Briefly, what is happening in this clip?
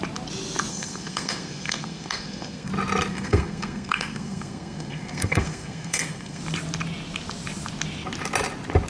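A kitten crunching and chewing dry kibble close up, in irregular crunches with short pauses between them.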